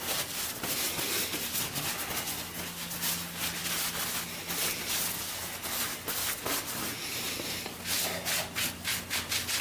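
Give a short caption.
A cloth shop rag rubbing and wiping the oily cylinder deck and piston top of a Clinton small engine, in quick scratchy back-and-forth strokes.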